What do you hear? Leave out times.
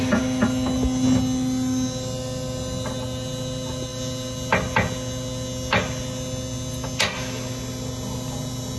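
Horizontal automatic bandsaw running with a steady electric hum.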